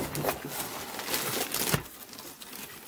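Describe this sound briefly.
Irregular crinkling and crackling of a clear plastic bag wrapped around a toy car, with rustling cardboard and paper, as the contents are lifted out of an old toy box.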